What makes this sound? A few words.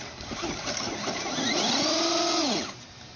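RC truck motor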